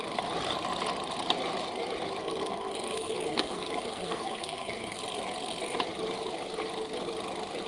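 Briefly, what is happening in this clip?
Steady road and wind noise of a bicycle rolling along, heard from a camera mounted on the bike, with a few light clicks and rattles scattered through it.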